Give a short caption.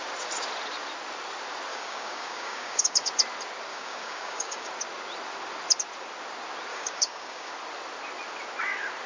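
Hummingbirds giving short, very high chip notes in scattered little clusters, over a steady background hum of insects.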